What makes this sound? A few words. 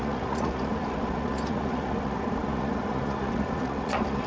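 machine hum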